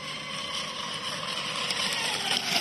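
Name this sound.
RC boat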